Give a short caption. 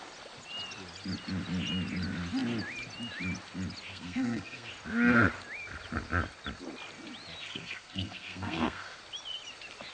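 Hippopotamus bulls grunting in repeated deep, pulsing calls during a territorial standoff.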